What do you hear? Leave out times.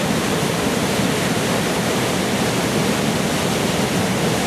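Steady rush of a fast stream pouring as white water through a narrow, deep rock gorge.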